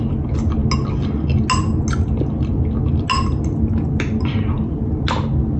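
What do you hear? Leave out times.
Metal fork clinking against a glass salad bowl while salad is scooped up.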